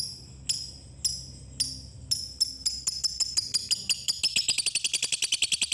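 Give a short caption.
Lovebird calling.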